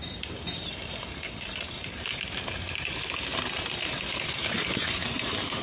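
Small plastic toy car pushed by hand over rough concrete, its wheels rolling and scraping on grit in a run of small irregular clicks and crackles.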